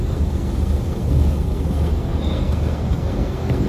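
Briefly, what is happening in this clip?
Automated car wash machinery running, heard from inside the car: a steady low rumble.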